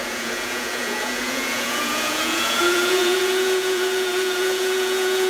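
Countertop blender motor running, puréeing a thick sunflower-seed and water crema. Its pitch rises gradually and steps up about halfway through.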